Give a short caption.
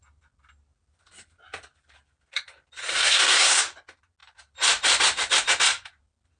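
Cordless impact driver hammering in about ten short bursts.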